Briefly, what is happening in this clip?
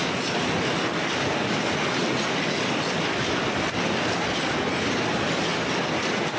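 Old paper cup forming machine running, a steady mechanical clatter from its indexing turret and drive.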